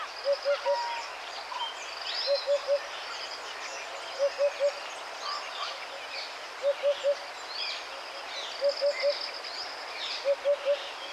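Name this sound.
birds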